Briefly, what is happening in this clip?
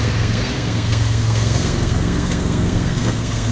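Wind buffeting the microphone and water rushing past the hull of a Hobie catamaran under sail, with a steady low hum underneath.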